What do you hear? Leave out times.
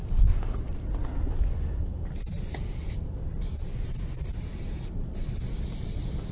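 Aerosol spray paint cans spraying in many short bursts, a high hiss that starts and stops with brief pauses between strokes.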